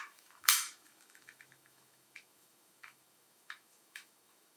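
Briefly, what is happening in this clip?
Dishes and glass cups clinking and knocking as they are set on a glass coffee table, with a few sharp single clicks further on as a candle lantern is lit with a long lighter.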